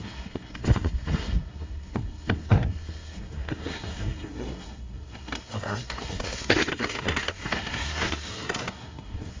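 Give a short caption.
Phone handling noise: clothing rubbing over the microphone, with a run of sharp knocks and crackles as the phone is moved about and covered.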